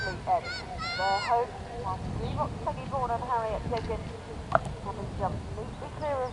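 Many short honking bird calls, like a flock of geese, repeated throughout, some rising then falling in pitch. A single sharp click about four and a half seconds in.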